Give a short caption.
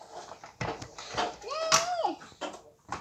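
Large plastic toddler building blocks clicking and knocking as they are pressed and stacked together.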